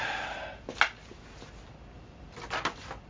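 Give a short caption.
Handling noises.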